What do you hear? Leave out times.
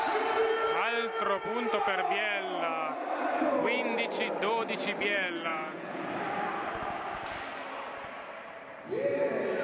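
Indoor volleyball rally: sharp ball strikes echoing in a large hall.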